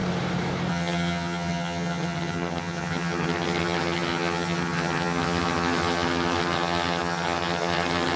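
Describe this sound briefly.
Cummins QSK23 inline-six diesel engine of a 750 kW standby generator set running steadily at its governed 1800 rpm with no load, a constant low drone.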